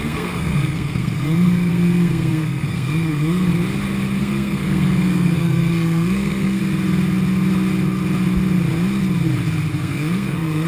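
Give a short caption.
Kawasaki JetSki personal watercraft engine running at speed, its pitch rising and falling again and again with throttle changes, over the rush of water spray and wind.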